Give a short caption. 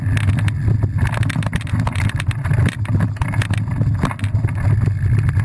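Wind buffeting the camera microphone at riding speed, with a continuous low rumble and irregular rattles and knocks from a bike running over a rough dirt trail.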